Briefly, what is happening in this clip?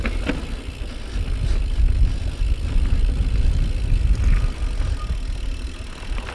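2018 Norco Range full-suspension mountain bike descending a dirt singletrack: a steady low rumble of tyres on dirt and wind, swelling now and then, with a few sharp clattering knocks as the bike rattles over rocks.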